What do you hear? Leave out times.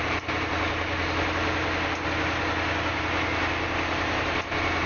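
Purse-seine fishing boat's inboard engine running steadily with a low drone, working under load as it tows another purse seiner whose engine has broken down.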